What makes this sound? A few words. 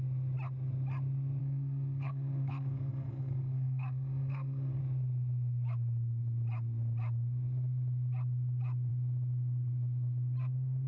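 jet ski engine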